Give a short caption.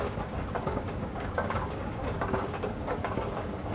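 A steady background din of low rumble with continual light clicks and clatter.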